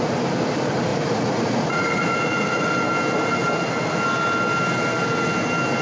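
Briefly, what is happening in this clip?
Pade CNC machining center routing solid wood: a steady, loud machine noise with a constant hum.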